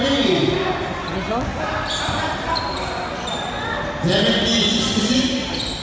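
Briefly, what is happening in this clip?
A basketball bouncing and thudding on a hardwood court during play, with voices shouting over it in bursts, all echoing in a large gym hall.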